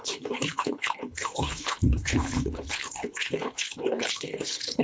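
Close-miked wet chewing and lip-smacking of roast meat eaten by hand, with many small irregular clicks and squelches.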